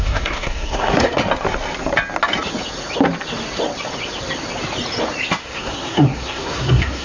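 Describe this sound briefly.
Hand tools working a dry dirt yard: irregular scrapes and knocks of a shovel, hoe and broom against soil, wood scraps and leaf litter.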